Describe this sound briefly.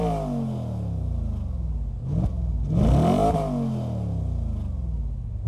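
Audi RS4 B8's naturally aspirated 4.2 V8 FSI engine being blipped repeatedly at standstill: about sixteen revs, each rising and dropping back to idle, some in quick pairs. The exhaust note is rough and deep.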